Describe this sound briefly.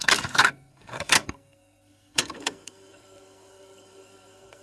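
Clusters of loud clattering knocks and thumps.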